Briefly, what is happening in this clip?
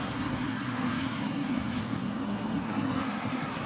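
John Deere C670i HillMaster combine harvester running while harvesting wheat.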